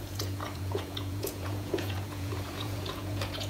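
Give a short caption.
Two people chewing sushi rolls close to the microphone: faint, soft, irregular mouth clicks and squelches over a steady low hum.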